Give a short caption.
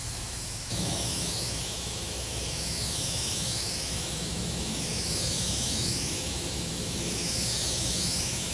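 Iwata airbrush spraying: a steady hiss of air.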